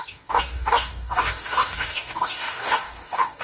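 Birds calling: a run of short chirps, each falling in pitch, a few a second, over a steady high-pitched whine.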